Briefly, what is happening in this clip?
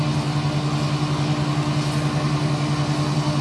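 Iseki 325 rice combine harvester running steadily while harvesting, a constant engine hum with two steady low tones.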